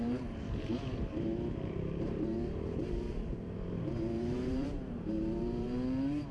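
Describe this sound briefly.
Honda CR85 two-stroke dirt bike engine running hard under acceleration, its pitch rising again and again as it revs up and changes gear.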